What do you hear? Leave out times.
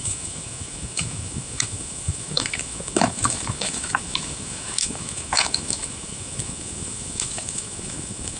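Small kindling fire of twigs, a pine cone and split sticks crackling with sharp, irregular pops as it catches.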